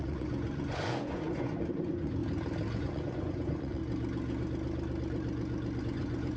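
1999 Buick Century's 3.1L V6 running loud through a straight pipe with no exhaust system. About half a second in there is a short rush of noise and the engine note shifts, then it settles back to a steady run.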